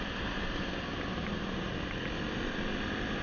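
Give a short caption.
Scooter engines running at steady road speed on a group ride, heard from the rider's own Honda scooter.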